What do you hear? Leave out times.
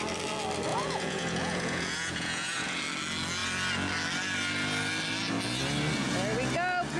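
Several small racing kart engines running in a race, their pitch rising and falling as they accelerate and pass, with voices in the background.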